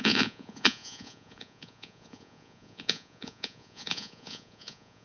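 Scattered light clicks and taps of a small cooling fan being handled and slid into place over its mounting bolts, with a sharper click about half a second in.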